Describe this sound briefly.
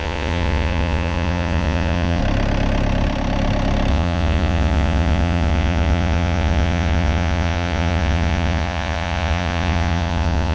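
Diesel engine of a 2013 Volvo ECR50 mini-excavator idling steadily, heard close up with the engine cover open.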